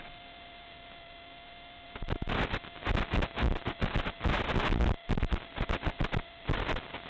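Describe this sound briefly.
Onboard audio of a Z84 flying wing coming down into tall grass: loud bursts of crackling and rustling over a steady electrical hum.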